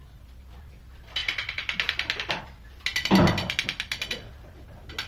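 Steel trowel scraped along the top edge of a ceramic wall tile and its metal edge trim, making two runs of rapid chattering clicks with a heavier knock between them.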